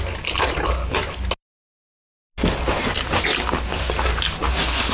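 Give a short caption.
Close-up eating sounds of spicy yukgaejang soup and side dishes: chewing, with frequent short clicks and clinks of utensils against the bowls.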